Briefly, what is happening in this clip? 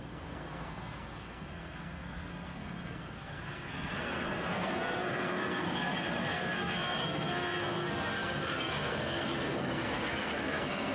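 Citilink Airbus A320 twin-engine jet airliner taking off.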